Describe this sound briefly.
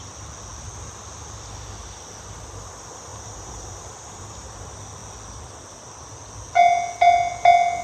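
A faint steady outdoor background.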